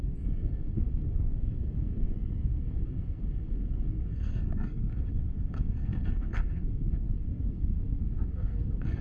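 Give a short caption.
Wind rushing over an action camera's microphone in paragliding flight: a loud, steady low rumble with occasional short crackles.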